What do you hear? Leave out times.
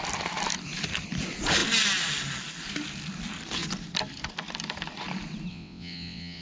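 Handling noise from a baitcasting rod and reel.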